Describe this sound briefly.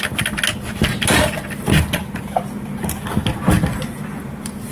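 Irregular plastic clicks and knocks as a Mitsubishi Colt fuel pump module is handled and lowered into the fuel tank opening, seated into its mount.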